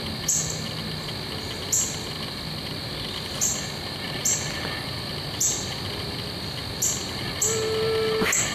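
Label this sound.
chirps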